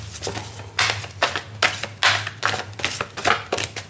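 A Babylonian Tarot deck being shuffled by hand: a quick run of short card slaps and riffles, about two a second.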